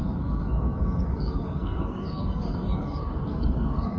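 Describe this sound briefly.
Outdoor ambience: small birds chirping on and off over a steady low rumble.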